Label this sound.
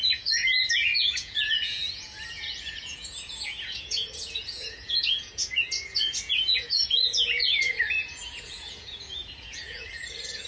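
bird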